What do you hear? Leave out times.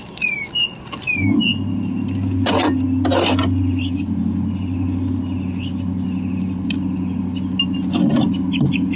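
Small birds chirping and trilling in repeated short calls, with a few knocks and clicks from handling a potted succulent as its dry leaves are pulled off.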